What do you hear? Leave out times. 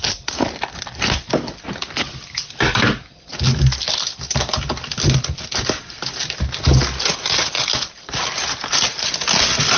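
Plastic shrink wrap being torn and crinkled off a sealed trading-card box.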